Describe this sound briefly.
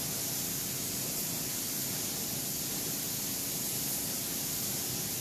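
Compressed-air spray gun spraying high-build primer.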